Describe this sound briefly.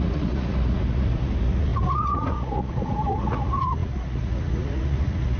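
Wind buffeting the microphone in flight under a tandem paraglider, a steady low rumble.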